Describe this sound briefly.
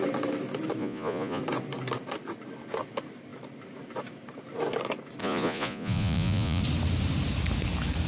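Light metal clicks and clinks, scattered and irregular, from an open-end wrench working the SMA antenna connector on a radio-control transmitter, with faint handling noise.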